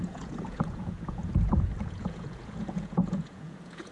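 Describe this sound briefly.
Kayak paddle strokes.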